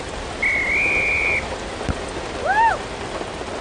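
Steady rain, with a referee's whistle blown once soon after the start and held for about a second. A short rising-and-falling call comes about two and a half seconds in.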